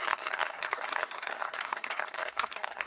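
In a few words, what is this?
applause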